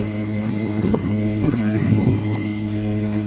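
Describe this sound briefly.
A steady low machine hum, like a motor running nearby, with wind on the microphone.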